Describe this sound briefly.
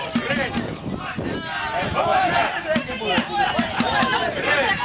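Several people's voices talking and calling out, overlapping almost without pause.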